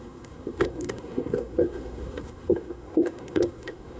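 Thick chile purée being scraped out of a blender jug with a silicone spatula and dropping onto ground pork in a metal bowl: a string of soft, irregular wet plops and taps, about two a second.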